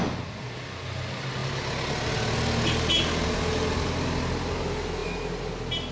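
A motor vehicle passing by: a broad running noise that swells over a couple of seconds and fades away. A few sharp clicks of metal engine parts being handled land over it, the loudest about three seconds in and two more near the end.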